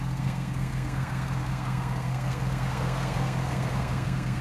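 Jeep Grand Cherokee's engine idling steadily with a constant low hum.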